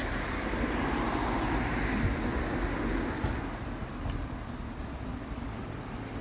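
Outdoor road traffic noise: a vehicle passing by, a continuous rushing that swells a second or two in and then slowly fades, over a low rumble.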